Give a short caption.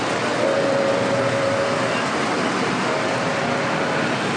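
Model trains running on the layout track: a steady rolling, whirring noise mixed with the general hum of a busy exhibit room.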